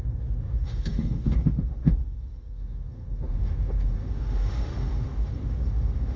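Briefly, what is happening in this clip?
Steady low rumble of a car's engine and tyres heard from inside the cabin while driving.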